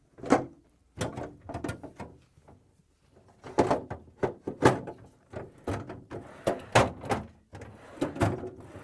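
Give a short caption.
Plastic freezer basket being seated on metal drawer slide rails and pushed into the freezer: a series of plastic clicks, knocks and rattles as its tabs drop into the rail cutouts and it slides home.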